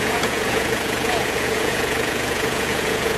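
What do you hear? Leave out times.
A steady mechanical hum with a constant tone and hiss, like a motor running evenly, unchanged throughout.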